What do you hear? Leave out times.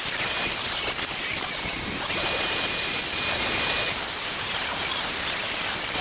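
Dremel rotary tool with a cut-off disc running at high speed and cutting a hole in a model plane's engine cowl: a loud, harsh grinding over a high whine.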